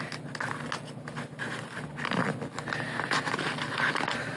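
Folded paper of an origami pocket wallet crinkling and crackling as fingers handle it, with scattered sharp crackles, the loudest about four seconds in.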